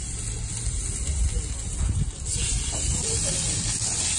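Fresh squid pieces sizzling as they are laid one after another on a hot barbecue flat plate, a steady hiss that grows louder about two and a half seconds in as more pieces go down, over a low rumble.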